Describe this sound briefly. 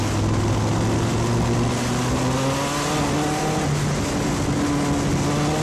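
ARDC midget race car's Gaerte 166 ci four-cylinder racing engine at full race pace, heard from the in-car camera with heavy wind noise.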